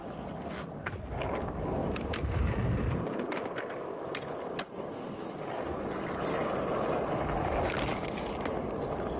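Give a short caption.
Skateboard wheels rolling over rough concrete, the rumble stopping and starting as skaters push off and roll out.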